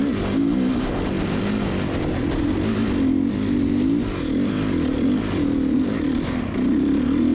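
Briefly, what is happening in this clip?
Dirt bike engine running under way, its pitch rising and falling with the throttle.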